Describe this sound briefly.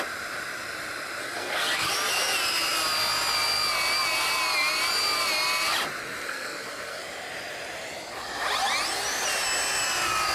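Ryobi One+ HP 18V brushless 7-1/4" circular saw ripping lengthwise through a pressure-treated 4x4 at full blade depth, its motor whine wavering under the load.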